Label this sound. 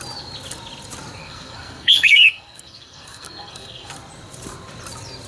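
bulbul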